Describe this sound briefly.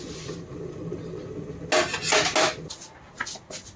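Steel cooking pot and lid clinking and knocking as they are handled. Scattered light clinks come first.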